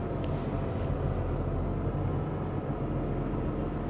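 Diesel engine of a Peterbilt 220 cab-over hook truck running steadily while its Palfinger hydraulic hooklift pulls a loaded roll-off dumpster up onto the truck, with a few faint clicks.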